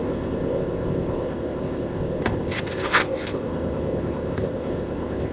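Pen drawing on paper: faint scratching strokes and light taps of the pen tip, with a short louder run of strokes about two to three seconds in, over a steady faint hum.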